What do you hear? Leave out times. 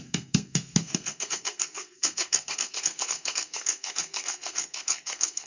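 Flour being sifted through a sieve.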